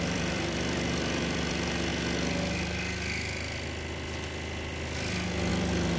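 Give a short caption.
Pégas 21-inch precision scroll saw running, its reciprocating blade cutting a thin wooden board along a paper pattern: a steady motor hum under the rasp of the sawing.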